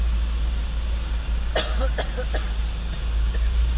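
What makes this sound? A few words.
truck engine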